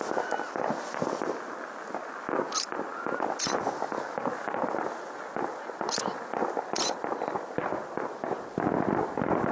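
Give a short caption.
Aerial fireworks display: a steady run of shell bursts and crackling bangs, with a few sharper reports standing out.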